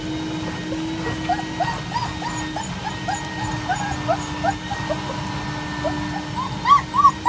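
A litter of Caucasian Ovcharka puppies whimpering and yipping, with short high squeaks coming several a second from about one and a half seconds in and three louder yelps near the end.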